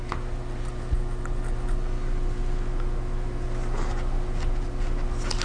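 A laptop battery pack being worked into the chassis of an open ASUS TUF gaming laptop: light plastic clicks and taps, with a few sharper clicks near the end as it goes in, over a steady low hum.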